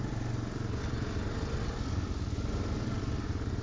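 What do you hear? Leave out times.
Quad bike (ATV) engine running loud and close, holding fairly steady revs throughout.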